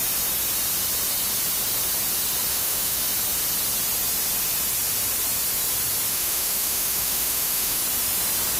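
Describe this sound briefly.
PlasmaCam CNC plasma torch cutting metal plate: a loud, steady hiss of the arc and air jet with no breaks.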